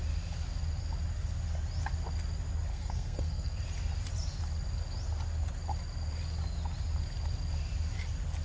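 Pig-tailed macaques chewing ripe mango, with small wet smacking clicks scattered through, over a steady low rumble and a steady high-pitched buzz.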